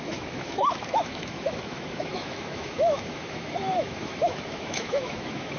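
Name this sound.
stream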